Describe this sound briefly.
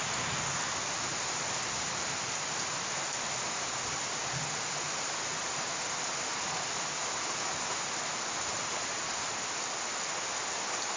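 Steady rain falling.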